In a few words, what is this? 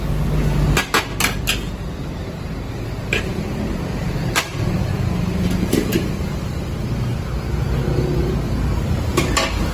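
wok spatula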